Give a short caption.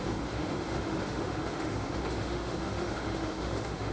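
Eggplant and chicken liver simmering in sauce in a rice cooker pot, the liquid bubbling steadily.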